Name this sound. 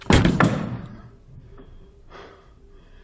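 male grunting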